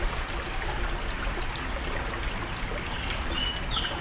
Making a little pause drinking a coffee on the patio.
Wuppertal, Germany, 1 August 2013